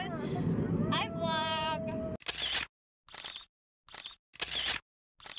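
Excited voices over road rumble inside a moving van. About two seconds in, this cuts to five camera-shutter clicks, spaced a little over half a second apart, with dead silence between them.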